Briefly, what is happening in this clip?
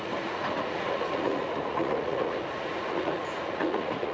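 Wakayama Electric Railway 2270 series train running along the line, heard from inside the passenger car: a steady rumble of wheels on rail with clickety-clack over the rail joints.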